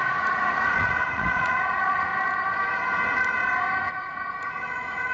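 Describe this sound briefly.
Dutch ambulance sirens sounding the two-tone hi-lo alarm, alternating between two pitches, as ambulances drive with urgency through traffic.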